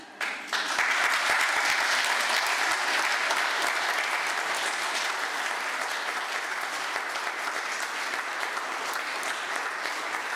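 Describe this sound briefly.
Wedding guests applauding: a quiet moment.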